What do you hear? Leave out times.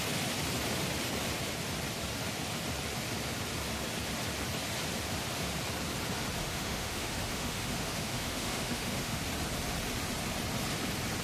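Muddy floodwater rushing down a flooded street, a steady, even rush of water.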